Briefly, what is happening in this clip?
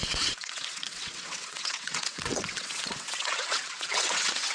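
Water sloshing and trickling, with many small irregular splashes and drips, around a canoe in the rain.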